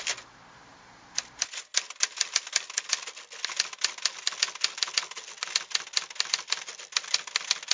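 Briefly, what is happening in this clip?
Manual typewriter keys clacking in quick, uneven succession.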